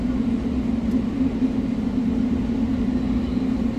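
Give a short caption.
Steady low hum of running machinery behind a coffee-shop counter, with a few faint clicks.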